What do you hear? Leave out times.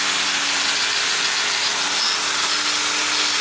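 Angle grinder running with its abrasive disc pressed against a truck's front wheel spindle as it turns in a lathe, a loud, steady grind of disc on metal.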